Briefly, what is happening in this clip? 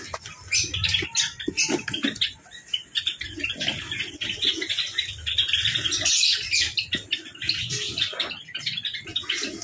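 Java sparrows chirping continuously in a busy chatter. Close rustling and knocks come from nesting straw and cardboard being handled.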